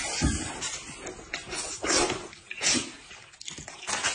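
Close-up slurping and chewing of people eating, with short loud slurps about two seconds in, near three seconds and just before the end, as a wide flat noodle strip is sucked in.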